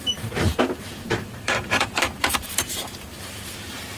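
Fujinon XF8-16mm F2.8 zoom lens and camera body being handled with gloved hands: light rustling, then a quick run of about seven sharp clicks near the middle.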